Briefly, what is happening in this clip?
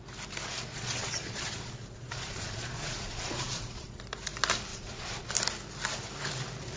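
Leaves and crisp stalks of mustard greens rustling and crinkling as they are handled and pulled about by gloved hands.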